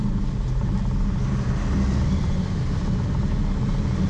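Sportfishing boat's inboard engines running steadily under way, a low drone with a hiss of water and wind over it.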